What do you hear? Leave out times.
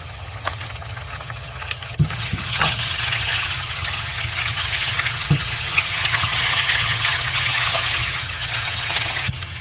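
Spiced chicken pieces sizzling as they fry in oil in a nonstick pan.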